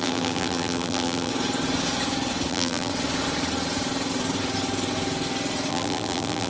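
Small engine of a power sprayer running steadily at a constant speed, pumping liquid fertilizer, with the hiss of the spray leaving the wand's nozzle.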